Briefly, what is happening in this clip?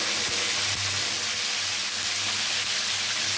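Potatoes and chopped green beans frying in hot oil and cumin in a karahi.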